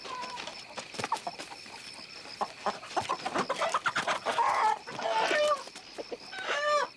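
Chickens clucking and squawking as they are grabbed by hand from the roost. The squawks grow louder from about two and a half seconds in, with the loudest bursts near the middle and again near the end.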